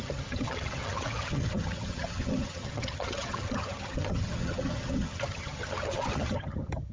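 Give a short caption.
Canoe being paddled through shallow water among lily pads: paddle strokes and water splashing, with short knocks, under heavy gusting wind rumble on the microphone.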